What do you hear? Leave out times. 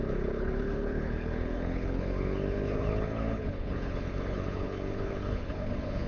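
Bajaj Pulsar RS 200's single-cylinder engine running under way, its pitch rising and falling as the bike accelerates and eases off, over a steady low rumble.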